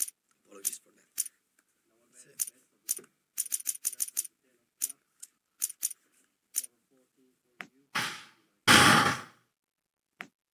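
Short, sharp clicks from an online blackjack game as chips are stacked onto the bet, about fifteen over the first seven seconds, some in quick runs. Near the end comes a loud, breathy sigh into the microphone, the loudest sound.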